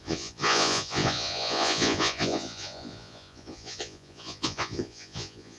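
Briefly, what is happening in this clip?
Cardboard gift box being handled and opened: the flaps and the packing inside rustle and scrape in bouts, with many small clicks and taps.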